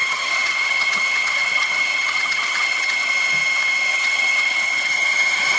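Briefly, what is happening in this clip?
Power drill spinning up and running steadily to drive a BMW E36 power steering pump on a bench leak test, a steady high whine with the pump pushing fluid through the steering rack.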